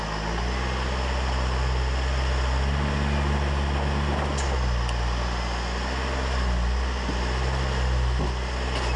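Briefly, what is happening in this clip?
Nissan Patrol's ZD30 four-cylinder turbo-diesel engine running steadily at low revs as the four-wheel drive drives over a muddy, rutted track, its pitch stepping up and down with the throttle.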